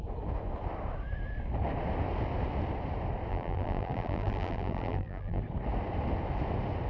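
Wind buffeting an action camera's microphone in paragliding flight: a loud, steady rushing noise, easing briefly about five seconds in.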